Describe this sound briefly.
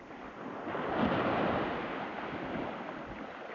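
Small wave washing up onto a sandy beach and running back.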